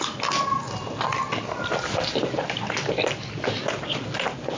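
Two people chewing and smacking their lips while eating curry and naan with their hands: a steady run of short, wet mouth clicks.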